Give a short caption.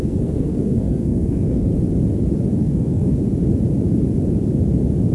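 Steady 'padded' white noise, muffled so that the hiss is cut off above the low range and sounds like a deep, even rush.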